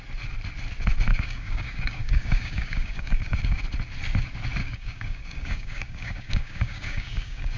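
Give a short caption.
Mountain bike ridden downhill over snowy, bumpy ground, heard from a chest-mounted camera.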